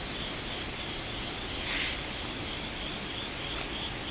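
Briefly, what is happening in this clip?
Crickets chirping steadily and faintly in the background, a continuous pulsing trill.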